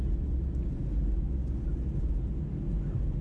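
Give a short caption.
Cabin noise inside an Airbus A320 on the ground: a steady low rumble from the engines and air system.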